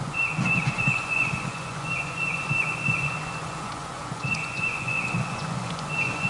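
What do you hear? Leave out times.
Woodland ambience.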